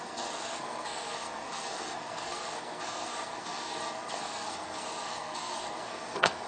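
Steady faint hiss, then a few sharp clicks near the end, the loudest about three-quarters of the way in, as a homemade PVC potato cannon is handled and readied for firing.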